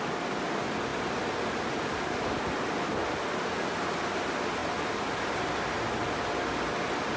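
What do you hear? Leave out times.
Conveyor car wash tunnel running: a steady rush of water spray and spinning cloth wrap brushes washing a car, with a faint machine hum underneath.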